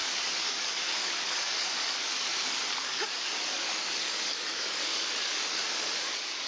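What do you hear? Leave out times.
Waterfall and mountain torrent rushing steadily into a rock pool.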